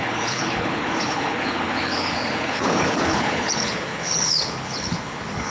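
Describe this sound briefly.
Sparrow chirping over and over, short high chirps in quick runs, over a steady low background rumble.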